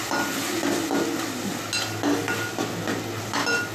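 A steel spoon stirring and scraping grated papaya frying in ghee and sugar in an aluminium pot. The spoon knocks and clicks against the pot's metal sides every few tenths of a second, some knocks ringing briefly, over a soft sizzle.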